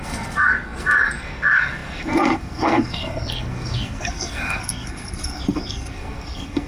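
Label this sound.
crow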